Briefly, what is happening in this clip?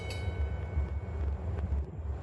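Diesel freight locomotive's air horn sounding the grade-crossing signal: two long blasts, a short one.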